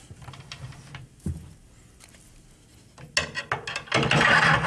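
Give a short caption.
Metal floor tom legs being slid into the drum's leg brackets: two stretches of scraping, metal rubbing on metal.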